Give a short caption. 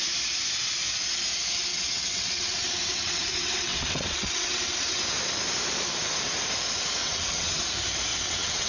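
Gardner Denver Integra 25 hp rotary screw air compressor running with a steady hum.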